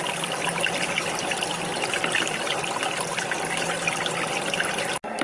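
Small stone-lined garden stream trickling over stones, a faint steady water sound dotted with tiny splashes. It cuts off abruptly about four and a half seconds in, and a couple of faint clicks follow.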